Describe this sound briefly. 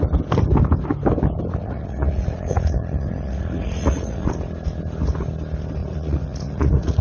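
Heavy truck engines running as trucks pass close by, a steady low hum.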